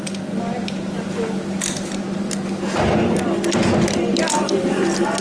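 Lego pieces being handled: scattered small plastic clicks and a louder thump about two and a half seconds in, over a steady low hum, with people talking in the background.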